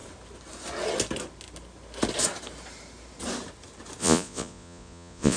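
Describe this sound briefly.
Comic books being flipped through and lifted in a cardboard box: paper rustling with a few sharp taps.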